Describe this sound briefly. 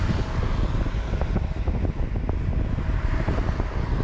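Heavy wind buffeting on the microphone of a fast downhill ride on a loaded touring bicycle, a steady low rumble with many small rattles and knocks from the road.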